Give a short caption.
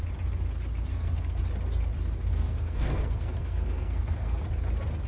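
Sports car driving, its engine giving a steady low rumble.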